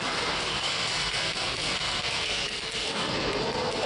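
Sharp taps of badminton rackets hitting shuttlecocks, scattered and irregular, from games on several courts, over the steady background noise of a large sports hall.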